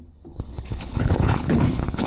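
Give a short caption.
Irregular knocks, clunks and rattles of handling a washing machine's main control board and its wiring-harness connectors.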